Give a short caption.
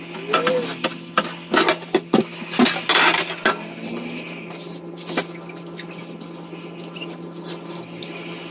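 Gloved hands wiping and rubbing an oven door's glass pane with a sponge.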